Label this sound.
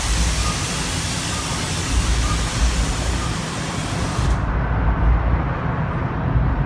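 bus air system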